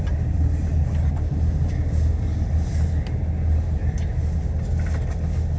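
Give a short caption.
Steady low rumble of a Class 22000 diesel railcar's underfloor engine and running gear, heard inside the carriage at a station.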